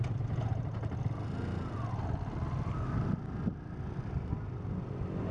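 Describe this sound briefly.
Motorcycle riding along a city street, heard from on board: engine running with steady road and wind noise and passing traffic.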